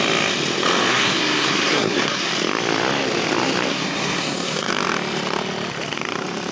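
Dirt bike engines revving as enduro motorcycles race past, the pitch rising and falling with the throttle.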